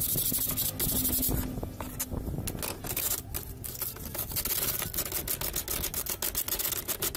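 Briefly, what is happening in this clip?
Sandpaper rubbing back and forth on the white plastic palm rest of a laptop, smoothing the ragged edge of a broken hole, a steady scratchy rasp with brief pauses.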